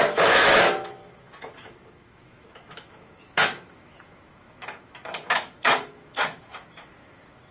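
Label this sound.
impact driver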